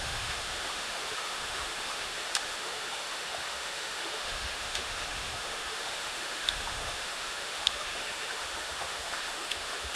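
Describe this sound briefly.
A shallow stream running steadily over rocks, with a few faint clicks.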